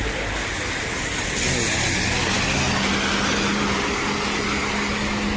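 Rain falling on a wet street, with the hiss of car tyres on flooded asphalt. After a cut about one and a half seconds in, a steady car engine hum joins the rain noise.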